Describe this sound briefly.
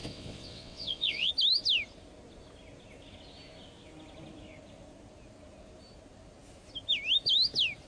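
Male common rosefinch singing.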